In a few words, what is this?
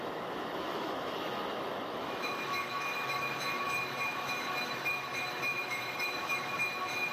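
train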